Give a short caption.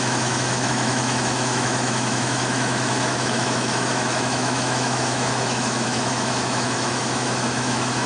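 A 24-inch stone flour mill (atta chakki) driven by a 10 hp electric motor, running steadily with a constant low hum under a grinding rush.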